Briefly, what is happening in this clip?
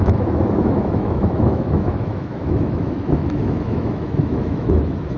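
Thunder.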